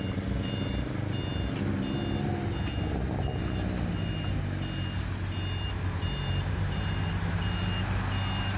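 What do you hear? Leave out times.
Tandem road roller's engine running steadily while it rolls fresh asphalt on a pothole patch.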